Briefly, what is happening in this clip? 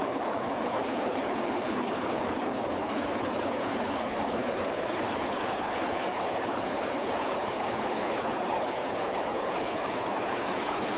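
RS-25 liquid-hydrogen, liquid-oxygen rocket engine firing at steady thrust during a static test fire: a continuous, even exhaust noise with no change in level.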